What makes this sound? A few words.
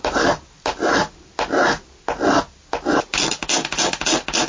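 wood gouge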